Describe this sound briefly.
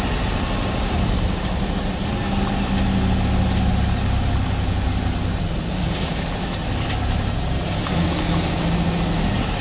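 Semi truck engine running with road noise: a steady low rumble that swells and eases several times.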